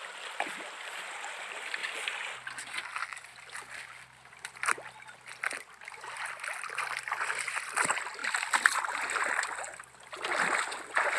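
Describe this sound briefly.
Shallow stream water splashing and sloshing unevenly, with many short splashes and knocks as it swells and fades. A faint steady low hum runs underneath through most of it.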